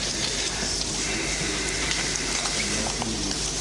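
Steady hiss with a low electrical hum: the constant background noise of a lecture-hall recording.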